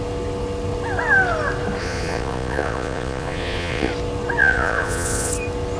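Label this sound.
bird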